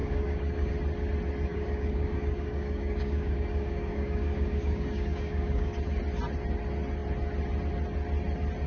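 Steady background hum with a low rumble and two faint steady tones, like a running machine, with an occasional faint tick.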